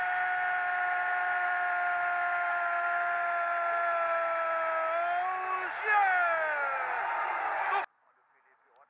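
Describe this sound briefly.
A Brazilian TV football commentator's long drawn-out "goooool" cry.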